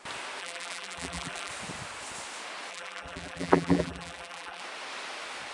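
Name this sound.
wind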